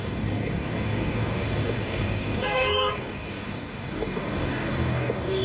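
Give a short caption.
Vehicle horns honking in passing road traffic over a steady low traffic rumble.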